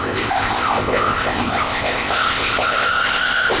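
1/10-scale 4WD electric RC buggies with 13.5-turn brushless motors running on the track, a thin, steady high motor whine strongest in the second half, with people talking in the background.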